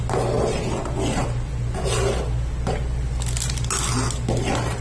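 A metal spoon stirring and scraping in a steel pot of milky vermicelli, in repeated strokes with a few sharp clinks against the pan.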